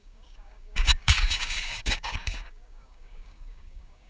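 Paintball markers firing close by: a few sharp pops about a second in, then a hiss of air lasting about a second and a half with more pops inside it. Faint chatter from the waiting group runs underneath.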